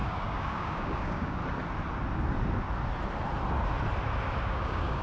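Steady road traffic noise, with wind rushing and buffeting on the microphone of a camera carried on a moving bicycle.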